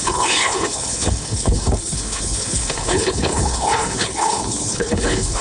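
Pancakes sizzling on a hot flat-top griddle, with scattered taps and clicks of a spatula against the griddle as they are turned.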